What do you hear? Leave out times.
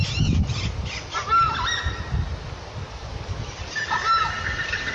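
Southern screamers (chajá, tapacaré) giving loud honking calls in bursts.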